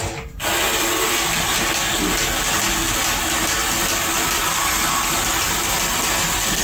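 Electric motor and gear train of a home-built Lego robot running steadily as it drives itself along daisy-chained program plates, the rack pieces on the plates steering it. The running starts about half a second in.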